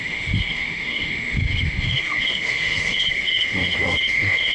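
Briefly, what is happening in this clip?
A steady, high-pitched chorus of insects trilling.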